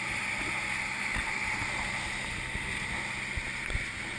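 A boat's engine running at speed with a steady drone, under a rush of wind and water from the wake. A few sharp knocks come at about one and a half seconds in and again near the end.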